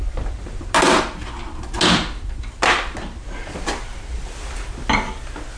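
Three sharp knocks or thuds about a second apart, then a couple of fainter ones: a person handling things and moving about a small room.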